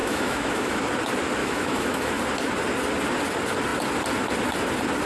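Small plastic clicks and creaks as a thin tool pries at the seam of an old compact camera's plastic casing and the case is worked open, several clicks coming close together past the middle. Under them runs a steady fan-like hiss.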